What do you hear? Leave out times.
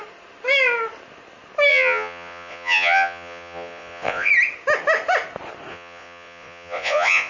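Indian ringneck parakeet calling.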